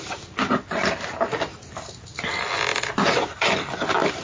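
Cardboard box flap being pulled and torn open by hand: a series of short cardboard rips and scrapes, with a softer stretch of rustling in the middle.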